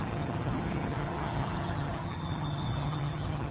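Steady low hum and hiss of outdoor background noise. For the first couple of seconds it carries a high, finely pulsing buzz, and a faint thin tone comes in later.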